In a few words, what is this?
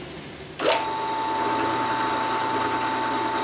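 drill press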